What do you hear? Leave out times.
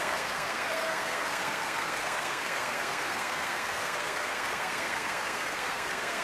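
Large concert audience applauding steadily.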